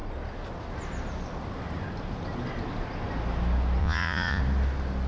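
A crow caws once, a short harsh call about four seconds in, over a steady wash of wind noise. From about three and a half seconds a low engine hum of a passing vehicle builds up beneath it and becomes the loudest sound.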